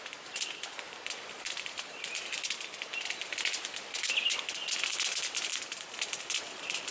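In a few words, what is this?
campfire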